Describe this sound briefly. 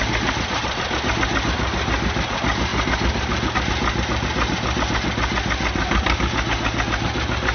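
Antique John Deere tractor's two-cylinder engine running at low speed as the tractor drives slowly.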